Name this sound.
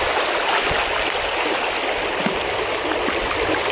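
river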